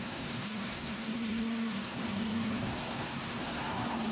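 Water spray from a garden hose nozzle hitting a concrete driveway, a steady hiss and splatter, with a steady low hum underneath.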